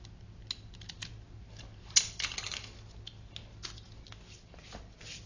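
Utility knife cutting into the plastic housing of a trailer-wiring plug: a run of small clicks and scrapes, with a louder rasping cut about two seconds in.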